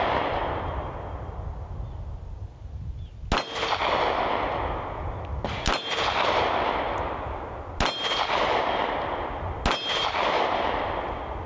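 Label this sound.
pistol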